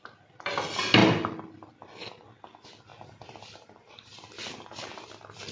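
Kitchen handling noises: a louder rustling, scraping sound lasting about a second near the start, then faint clicks and knocks as utensils and containers are moved around.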